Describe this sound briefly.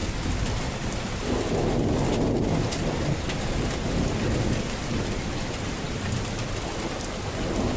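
Steady rain with fine drop ticks, broken by three short low rumbles.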